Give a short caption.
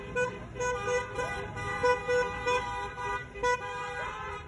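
Several car horns honking at once in celebration, some held in long blasts while another taps out a string of short toots.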